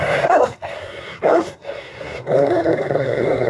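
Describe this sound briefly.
Rottweiler growling and snarling in a sustained aggressive threat, broken by several short, loud barks.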